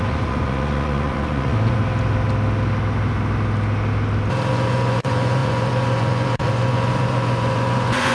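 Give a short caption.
Boat engines running steadily.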